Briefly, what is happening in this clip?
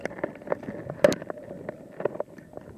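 Underwater water noise picked up through a camera housing as a freediver descends: muffled gurgling and rushing water, with sharp irregular knocks and thumps scattered throughout.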